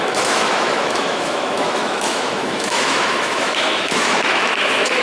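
Badminton rally: sharp racket hits on the shuttlecock, irregularly a second or so apart, with short high squeaks from shoes on the court floor near the end, over the steady hum of a sports hall.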